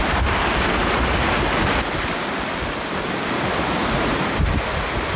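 Surf washing up onto a beach: a steady hiss of broken waves and foam. About one and a half seconds in, it drops suddenly to a quieter wash.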